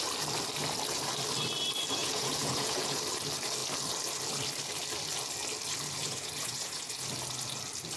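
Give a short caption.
Thick chana sheera bubbling and sputtering in a steel pan at its final, thickened stage, with a steady sizzling hiss. A metal spoon stirs and knocks against the pan a few times.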